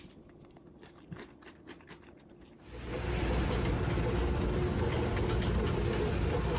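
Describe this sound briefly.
Wooden spoon stirring a rice-and-salmon poke bowl in a ceramic bowl: soft squishing with scattered light clicks of the spoon against the bowl.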